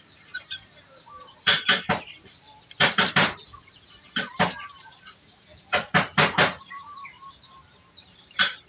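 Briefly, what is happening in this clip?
Caged hill myna.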